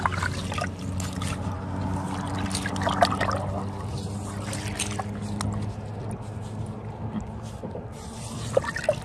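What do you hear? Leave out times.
A hand working in wet mud and muddy water in a dug hole: squelching, sloshing and dripping, with several sharper splashes.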